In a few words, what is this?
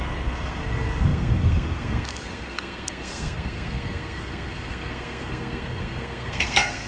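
truck engine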